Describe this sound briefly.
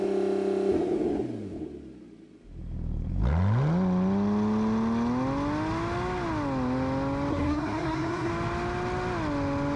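Porsche Cayman 987.2 flat-six engine through a Soul Performance valved cat-back exhaust. First it holds steady at about 4000 rpm with the exhaust valves closed.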